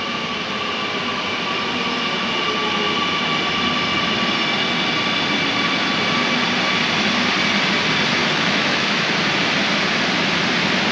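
Delhi Metro train pulling into the platform and slowing, a steady rumble of wheels and running gear with a thin electric whine, growing louder as the carriages draw alongside.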